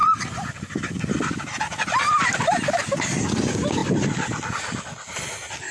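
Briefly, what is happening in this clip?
A husky panting hard and fast.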